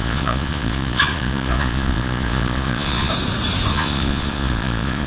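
Low rumble of a Pakistan Railways passenger train running on the track, heard from aboard, with a sharp click a little over half a second in and a brief high squeal about two and a half seconds in.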